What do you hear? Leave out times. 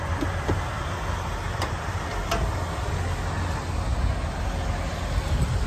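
Steady low rumble of a diesel semi truck idling.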